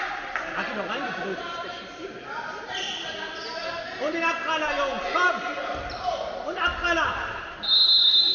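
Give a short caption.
A handball game in a reverberant sports hall: a ball bounces on the wooden floor and players and coaches shout indistinctly.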